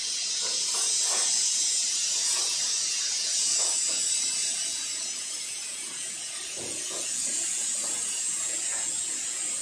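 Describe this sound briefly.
Pressure cooker venting steam through its release valve in a steady hiss, letting out the built-up pressure so the lid can be opened.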